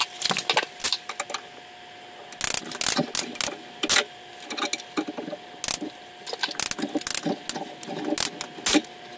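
Ratcheting PEX crimp tool working crimp rings onto 1-inch PEX fittings: a run of irregular sharp metal clicks and knocks, the loudest about four seconds in and again near the end.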